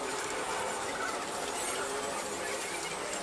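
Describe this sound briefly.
Metal parts of a TV aerial being handled and fitted, with scattered sharp clicks and clinks as the metal mounting clamps go onto the boom. Underneath runs a steady background of wavering tones.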